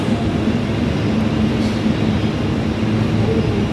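Steady background noise: a low hum with an even hiss above it, unbroken throughout.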